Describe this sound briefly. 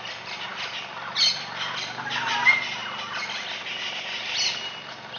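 Yellow-naped parrots (Amazona auropalliata) calling: scattered single calls.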